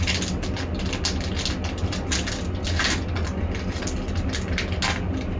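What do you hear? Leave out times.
Foil trading-card pack crinkling and tearing as it is opened by hand.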